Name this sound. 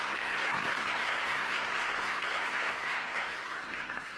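audience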